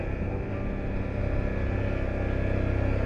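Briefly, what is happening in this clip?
Motorcycle engine running under way.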